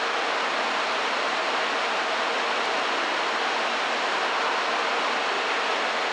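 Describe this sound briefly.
Steady, even rushing din of a railway station platform while an electric express train approaches slowly in the distance; the level stays flat, with no clear train sound standing out of it.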